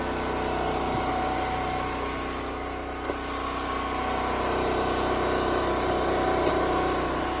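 Firewood splitter's gas engine running steadily under the hydraulic pump, with a few sharp knocks of wood as logs are split and handled on the table.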